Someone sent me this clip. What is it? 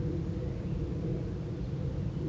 Soundscapes > Other
Morning ambience with birds, insects, gentle wind and plane. Recorded with iPhone 14 internal microphone in Sailung, Dolkha, Nepal.